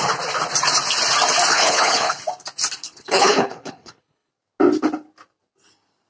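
Yogurt poured from a plastic bucket into an enamelled metal churn drum: a steady rushing pour for about three seconds, then a few shorter gushes and splashes as the bucket empties.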